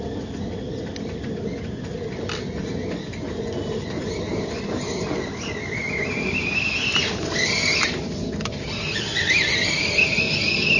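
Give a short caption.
The Kyosho Outrage RC truck's Titan 550 12-turn brushed electric motor whining. Its pitch climbs and falls again and again as the truck speeds up and slows down.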